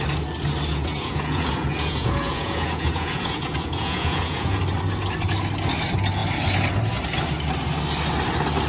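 Diesel engine of a SANY crawler crane running steadily, under a dense, even rush of noise.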